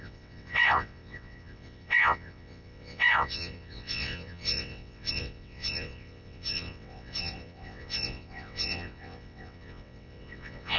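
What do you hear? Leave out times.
Grey francolin calling.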